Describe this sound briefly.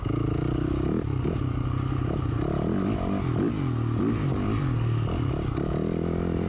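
Yamaha YZ450F dirt bike's single-cylinder four-stroke engine under way on a trail, its revs rising and falling steadily as the throttle opens and closes.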